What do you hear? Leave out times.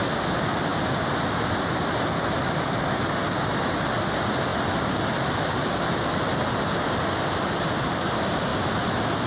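Floodwater pouring through the open spillway gates of a dam: a steady, heavy rush of falling and churning water.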